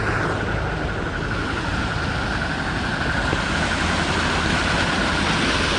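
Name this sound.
motorbike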